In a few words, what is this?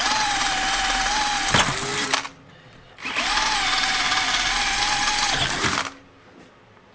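cordless drill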